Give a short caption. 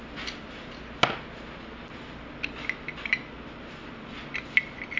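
Metal clinks and knocks as an aluminum Matas 5-inch bait mold is taken apart: a wing nut is worked off its threaded stud and set down, and the plates are handled and separated.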